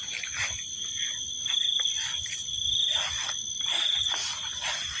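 Insects trilling: a steady high-pitched trill that swells about once a second, with scattered soft rustles.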